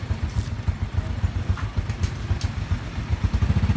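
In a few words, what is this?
street traffic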